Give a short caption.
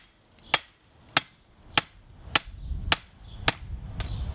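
Blacksmith's hand hammer striking a red-hot railroad-spike axe head on a steel anvil.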